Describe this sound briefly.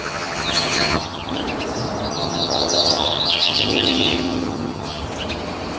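Songbirds singing in several short phrases of rapid chirping notes over steady outdoor background noise.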